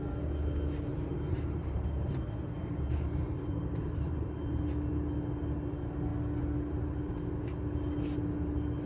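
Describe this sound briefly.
Ship's machinery running: a steady low hum with a constant droning tone, unchanging throughout, with a few faint clicks.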